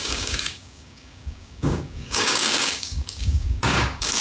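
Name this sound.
tissue paper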